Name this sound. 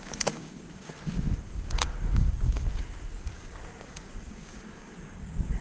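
wind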